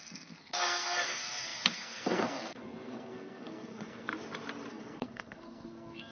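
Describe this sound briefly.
Angle grinder with a sanding disc sanding the edges of pallet-wood boards: a steady motor whine over the hiss of abrasive on wood, its tone dipping briefly again and again.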